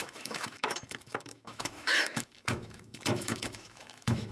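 Irregular sharp knocks and thumps on a wooden cutting board as a live striped fish flops about and is struck with a knife, the heaviest thump about four seconds in.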